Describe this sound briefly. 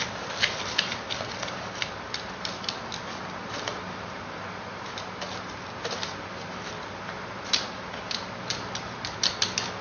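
Black-capped lory digging through dry rice in a clear plastic tub: irregular sharp clicks and rattles of grains, beak and feet against the plastic, coming in clusters with short pauses.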